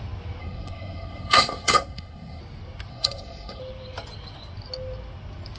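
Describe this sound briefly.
Sharp metal clicks of a box-end wrench and Torx driver on the rocker-arm locknut and adjuster of a Briggs & Stratton 550EX overhead-valve engine, as the locknut is loosened to set the valve clearance.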